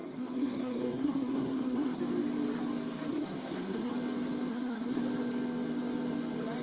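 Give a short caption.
Indistinct chatter of a group of people talking among themselves, with steady low humming tones under it that shift in pitch a few times.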